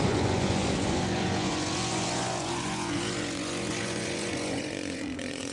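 Pickup truck engine held at high revs as the truck drives through mud, with a brief dip in pitch about halfway through before it steadies again.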